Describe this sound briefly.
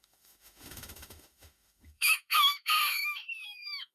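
Bantam roosters crowing.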